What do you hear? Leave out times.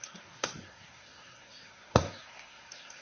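QiYi X-Man Tornado V1 3x3 speedcube being turned fast: bursts of rapid plastic clicking and clacking.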